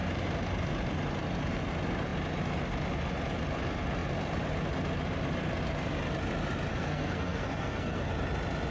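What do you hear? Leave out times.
Steady low hum of heavy diesel engines, unbroken throughout.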